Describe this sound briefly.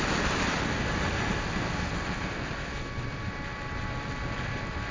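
SkySurfer RC foam glider's electric motor and pusher propeller whining at a steady pitch, picked up by a camera riding on the plane, with wind rushing over the microphone.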